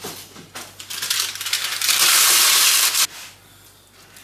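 Sheet of baking parchment being crumpled and pressed into a metal baking tin, a papery crinkling that grows and is loudest for about a second before stopping abruptly.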